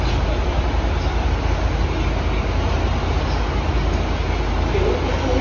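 Steady low rumble of background noise in an open ground-floor lift lobby, with faint distant voices near the end.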